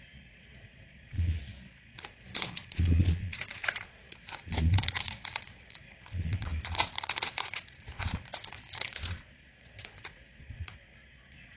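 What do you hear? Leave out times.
Plastic jelly-candy wrappers being handled, crinkled and torn open, in irregular crackles with dull thuds between them.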